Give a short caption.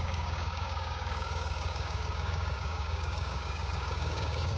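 Massey Ferguson 260 tractor's three-cylinder diesel engine, fitted with a Stanadyne injection pump, running steadily under load while pulling a zero-till seed drill.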